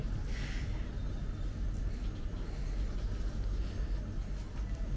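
Steady low rumble of a train running in the yard, without distinct knocks or changes.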